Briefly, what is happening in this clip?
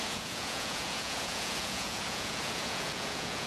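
Steady rushing noise of traffic on a wet road, mixed with wind on the microphone.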